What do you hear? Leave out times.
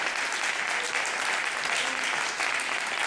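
Audience applauding.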